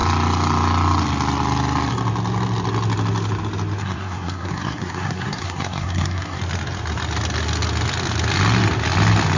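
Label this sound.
monster truck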